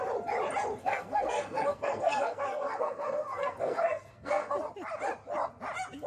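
Small dog whining and yipping excitedly, an unbroken run of high, wavering cries: the greeting of a dog reunited with its owner.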